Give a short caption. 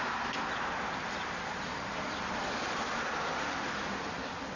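Toyota Sienna wheelchair van's powered sliding door and ramp mechanism running after a press of the remote.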